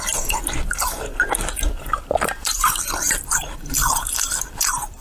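Block of frozen ice being bitten and chewed close to the microphone: an irregular run of sharp crunches and cracks between the teeth.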